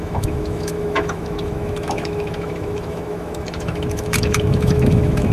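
Light clicks and taps as a caught bass and its lure are handled in an aluminium boat, over a faint steady hum. Two sharp clicks come about four seconds in, and a low rumble rises near the end.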